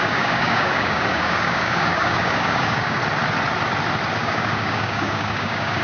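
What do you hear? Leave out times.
Scania Streamline tractor units driving past one after another, their diesel engines running, heard as a steady dense noise.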